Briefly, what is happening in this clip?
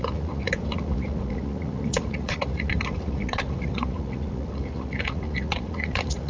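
Virginia opossum chewing dry food from a dish close to the microphone, with irregular crunches.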